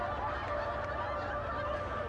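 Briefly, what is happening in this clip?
Sitcom studio audience laughing and hooting, many voices at once.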